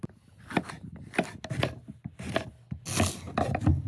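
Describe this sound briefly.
Zucchini being prepared by hand. First comes a stretch of rustling, scraping noise.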